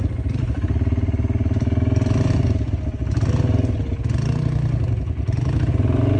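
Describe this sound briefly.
Kawasaki ATV engines running on a jungle dirt trail, the engine note rising and easing several times as the throttle is worked over rough ground, with a few brief knocks and clatter.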